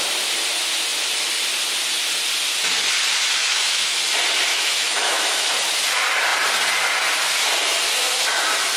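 A steady hiss, its tone and loudness shifting a few times.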